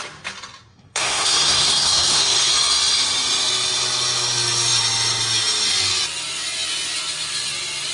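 Two sharp hammer blows on the ATM's sheet metal, then an angle grinder cutting into the ATM's steel cabinet for about seven seconds with a steady high grinding noise. The grinding eases slightly near the end and then stops.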